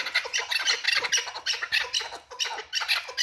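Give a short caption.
Chukar partridge calling.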